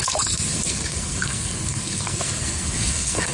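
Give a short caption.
Irregular rustling, snapping and wet squelching as lasia plants are pulled by hand from muddy, waterlogged ground, with water trickling and splashing.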